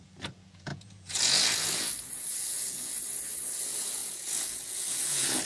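A cordless electric ratchet runs a 10 mm bolt into the A-pillar gauge mount. A few light clicks come first as the socket is set on the bolt. Then the motor runs steadily for about four and a half seconds and cuts off suddenly near the end.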